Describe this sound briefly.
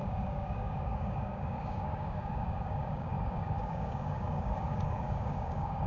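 Subway train running steadily through a tunnel, heard from inside the car: a continuous low rumble of wheels on rails with a steady hum above it.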